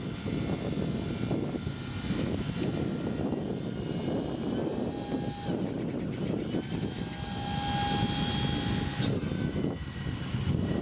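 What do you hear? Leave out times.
Stellar 3315 truck crane's electric-over-hydraulic drive running as the boom is raised: a steady mechanical drone.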